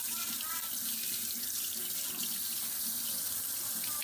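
Kitchen faucet running steadily into a stainless sink, the stream splashing onto a Swedish dishcloth held under it.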